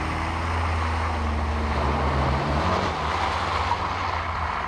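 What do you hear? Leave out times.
Suzuki Samurai engine driving by under throttle.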